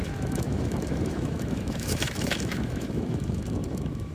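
Wind rushing over the microphone of a moving motor scooter, with engine and road rumble underneath. A woman's voice talking is largely drowned out by it.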